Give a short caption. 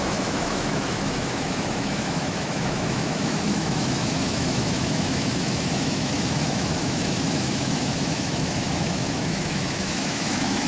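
Automatic car wash running: water jets spraying and big rotating brushes scrubbing over a car, a steady rushing noise.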